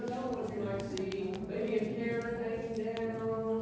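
A voice holding long, steady notes without words, shifting pitch a few times, with a few sharp clicks.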